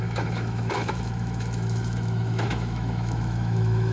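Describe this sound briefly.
Mini excavator's diesel engine running steadily while the bucket works brush and tree branches into a dump trailer.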